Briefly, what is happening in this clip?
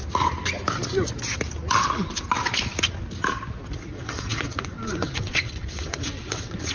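Pickleball rally.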